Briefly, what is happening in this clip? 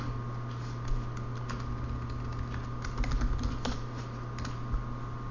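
Typing on a computer keyboard.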